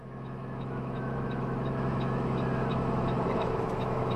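Vehicle engine and road noise heard from inside the cab while driving, a steady low drone that fades in at the start and grows slightly louder. A faint, quick, regular ticking runs under it.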